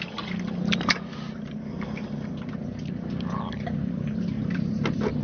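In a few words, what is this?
engine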